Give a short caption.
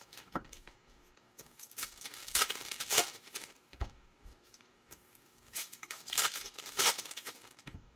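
Foil Panini Prizm basketball card packs being torn open one after another, the wrappers crinkling between tears.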